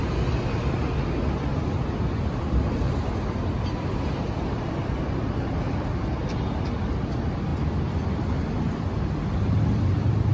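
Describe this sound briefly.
Steady road traffic from a busy intersection below: a continuous low rumble of engines and tyres.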